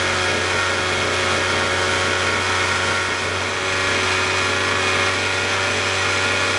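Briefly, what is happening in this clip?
Small petrol lawn mower engine running steadily at a constant high speed on a test rig.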